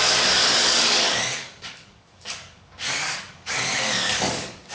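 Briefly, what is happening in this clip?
Power drill boring holes for electrical wiring runs.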